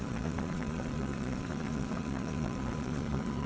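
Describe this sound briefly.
Pork and chicken adobo simmering in a stainless steel pot, the soy-and-vinegar sauce bubbling steadily over a constant low hum.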